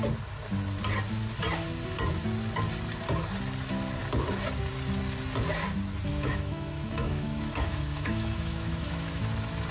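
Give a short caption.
Metal slotted turner scraping and knocking against a nonstick wok as a cabbage and chana dal stir-fry is tossed, with the vegetables sizzling.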